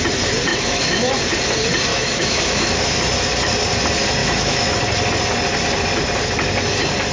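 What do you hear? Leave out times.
Sawmill machinery running steadily, a continuous rattling clatter with a hiss over it, with faint voices of workers.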